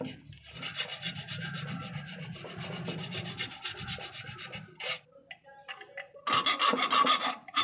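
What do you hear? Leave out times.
Hand files rasping on rusty steel pliers in repeated back-and-forth strokes.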